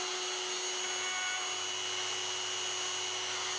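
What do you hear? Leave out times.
A brushless DC motor being spun as a generator by a power tool, giving a steady high whine.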